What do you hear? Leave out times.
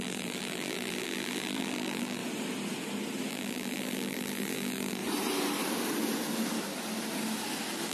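Steady road traffic on a wet road: motorcycles, buses and trucks driving past, their engines mixed with the hiss of tyres on wet asphalt, with a few louder passes.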